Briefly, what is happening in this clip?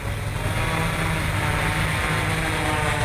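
Quadcopter's electric motors and propellers whining, the pitch rising and falling with the throttle while it hovers.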